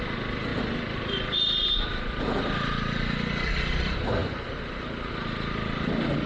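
Bajaj Pulsar NS200 single-cylinder engine running under the rider, its note rising and falling with the throttle over road and wind noise. A short high-pitched beep sounds about one and a half seconds in.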